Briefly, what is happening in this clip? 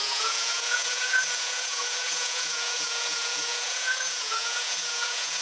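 Angle grinder with a 14-tooth Lancelot chainsaw-chain carving disc roughing out a block of ash: a steady motor whine over the rasp of the chain chewing wood.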